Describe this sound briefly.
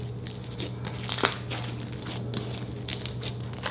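Pink glitter slime packed with small beads being stretched and squeezed by hand, giving irregular sticky pops and crackles in clusters. A steady low hum runs underneath.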